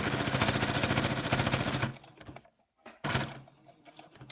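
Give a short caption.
Electric sewing machine stitching through thick black elastic band, with a fast even needle rhythm.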